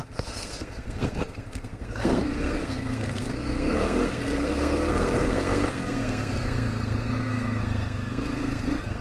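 2020 Honda CRF250F's air-cooled single-cylinder four-stroke engine running while the dirt bike is ridden, at low throttle at first, then louder from about two seconds in, its pitch rising and falling with the throttle.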